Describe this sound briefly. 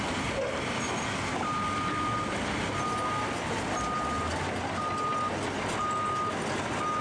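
A CAT 963D tracked loader's diesel engine runs under load, with its steel tracks clattering as it works.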